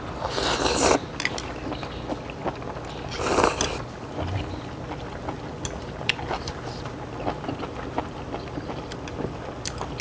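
Close-miked eating of hot-pot food: two loud slurps, about a second in and again near four seconds, then chewing with scattered small clicks of chopsticks on a bowl.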